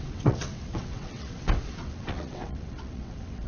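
Footsteps and handling knocks as a person walks up close to the microphone: a few soft thumps, the two loudest about half a second in and a little before two seconds, over a low steady room hum. The sound cuts off abruptly at the end.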